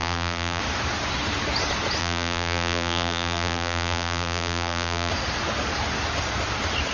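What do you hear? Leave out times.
Band saw resawing wooden planks: a steady, unbroken noise of the blade running and cutting as boards are fed through.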